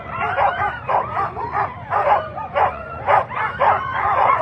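A harnessed team of sled-dog huskies barking and yelping in a rapid, overlapping chorus, several calls a second without a break: the excited clamour of dogs straining to run before a race start.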